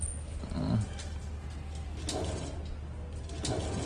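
Folding metal scissor gate of an old cage lift being pulled by hand, giving a few short clicks and rattles over a steady low hum.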